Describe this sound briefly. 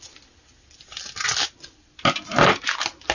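Clear plastic sleeve holding a photocard crinkling as it is handled, in a few short bursts with quiet gaps between.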